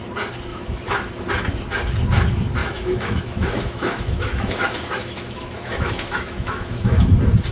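A dog swimming in a pool, with short breathy sounds repeating about twice a second, and water sloshing louder near the end as it climbs out onto the edge.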